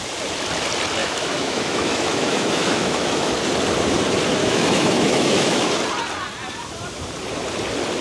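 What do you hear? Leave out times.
Sea waves breaking and washing in over a shore of rounded stones and boulders.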